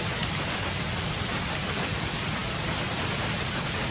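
Steady high-pitched insect drone over an even background hiss in forest ambience, with one faint click about half a second in.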